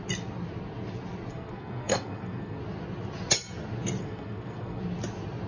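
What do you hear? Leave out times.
Metal fork clinking and scraping against a ceramic plate at irregular intervals while tossing soba noodles.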